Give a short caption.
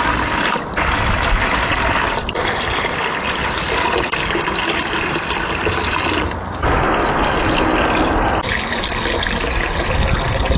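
Water poured from a plastic jug into a plastic bucket, splashing and trickling in several pours with short breaks between them. The bucket is being filled to load a T-slot nut until it gives way.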